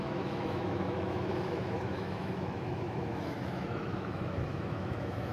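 Steady drone of a helicopter flying overhead.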